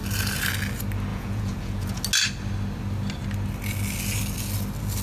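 A single sharp clink of a hard object about two seconds in, over a steady low hum.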